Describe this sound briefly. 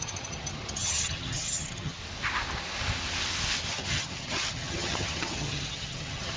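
Fixed-spool reel on a feeder rod being wound in.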